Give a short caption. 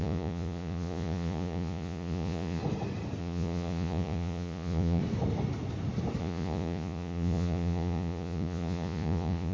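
Twin ALCO WDG3A diesel locomotives sound their horns as they pass: a short blast.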